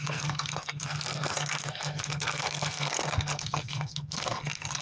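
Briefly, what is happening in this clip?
Plastic poly mailer bag crinkling and crackling as fingers pick at and tear open its sealed edge, in many quick irregular crackles.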